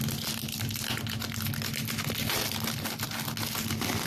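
Wrapper of a 2023 Upper Deck AEW trading card pack crinkling as it is torn open, a dense run of small crackles with the loudest about halfway through.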